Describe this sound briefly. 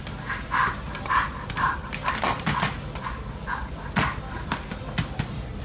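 Baby eating mushroom pieces straight off a plastic seat tray: a run of about four short breathy grunts.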